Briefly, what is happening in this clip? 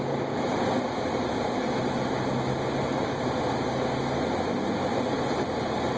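Heard from inside the cabin, a 2012 Subaru WRX's turbocharged flat-four engine hums steadily while the car drives through snow on winter tyres, with steady tyre and road noise.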